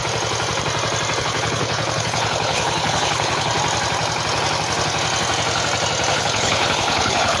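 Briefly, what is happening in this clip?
The 12-horsepower single-cylinder diesel engine of a walk-behind power tiller running steadily under way, with a rapid, even firing beat.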